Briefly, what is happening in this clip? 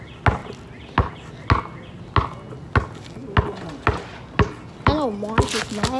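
A basketball dribbled hard on pavement.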